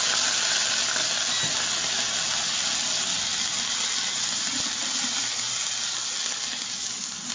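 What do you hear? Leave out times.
Honey whiskey sizzling and steaming in a hot stainless-steel frying pan around seared cobia fillets as the pan is deglazed.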